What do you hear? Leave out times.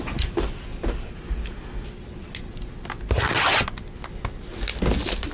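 Plastic shrink wrap being torn and crinkled off a sealed box of trading cards, in irregular bursts of crackling and rustling.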